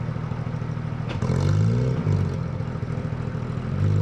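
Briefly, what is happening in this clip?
Porsche 911 GT3's naturally aspirated flat-six being free-revved while standing.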